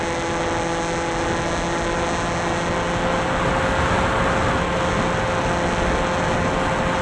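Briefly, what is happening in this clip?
FPV aircraft's motor and propeller running at a steady cruise, heard through the onboard camera as a constant hum over rushing air noise.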